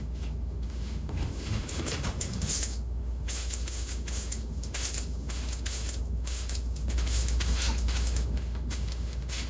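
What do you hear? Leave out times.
Scattered faint, irregular clicks and ticks over a low steady hum.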